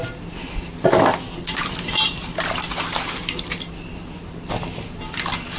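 Water splashing and dripping as a hand swishes and lifts cut raw banana sticks out of a steel bowl of water, with a few short knocks of the pieces against the metal, the loudest about half a second in and again about one and a half seconds in.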